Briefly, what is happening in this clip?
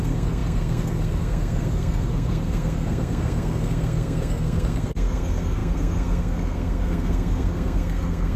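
Peterbilt semi truck's diesel engine droning steadily at highway cruise, with road and wind noise, heard from inside the cab.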